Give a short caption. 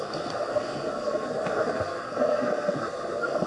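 Water heard from under the surface.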